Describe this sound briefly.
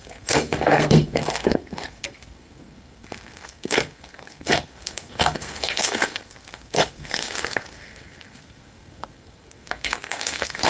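Hands squishing, stretching and folding glossy slime mixed with foam beads, giving wet crackling, clicking and popping of trapped air. It comes in bursts with short pauses between.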